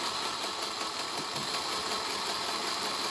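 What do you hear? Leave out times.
Small electric mini sewing machine running steadily, stitching a hem along satin fabric, with a fast, even chatter of the motor and needle.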